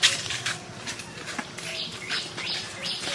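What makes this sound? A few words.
footsteps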